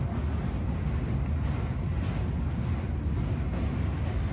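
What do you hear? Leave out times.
Steady rumble of a train running across a steel truss bridge, heard from aboard, with wind buffeting the microphone.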